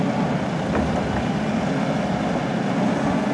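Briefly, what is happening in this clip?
Cat 320C tracked excavator's six-cylinder diesel engine running steadily under load as it digs a trench and swings to load a dump truck.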